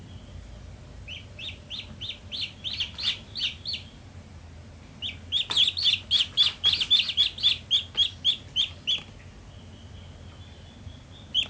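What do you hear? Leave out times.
Domestic ducklings peeping.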